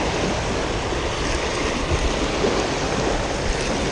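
Small waves washing in over a sandy beach shoreline in shallow water, a steady rushing wash.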